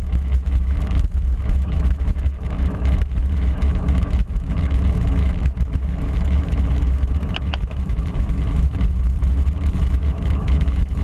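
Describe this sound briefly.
Wind rumbling on a bike-mounted action camera's microphone as the bicycle pulls away from a stop and rides on; a steady low rumble.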